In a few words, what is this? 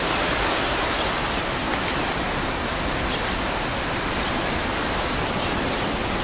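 outdoor ambience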